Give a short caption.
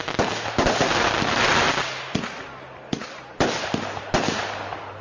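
Klasek 192-shot compound firework battery firing.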